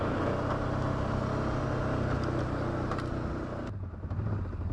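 V-twin ATV engine running steadily. About four seconds in, the higher part of the sound cuts away abruptly, leaving only the low engine note.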